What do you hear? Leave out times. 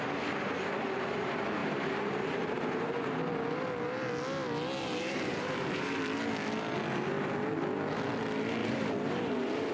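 A pack of super saloon race cars' V8 engines racing on a dirt oval: a steady loud din from several engines at once, their pitch rising and falling as the drivers lift and get back on the throttle through the turns.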